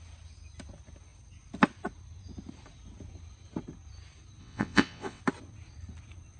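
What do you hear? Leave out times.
Large kitchen knife chopping through aloe vera leaves onto a wooden table.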